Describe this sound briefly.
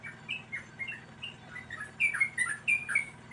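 Yellow-vented bulbuls (trucukan) calling.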